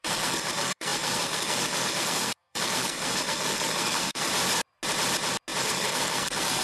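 Loud, heavily distorted noise that saturates the recording across all pitches. It cuts out abruptly to near silence about half a dozen times, each gap a fraction of a second long.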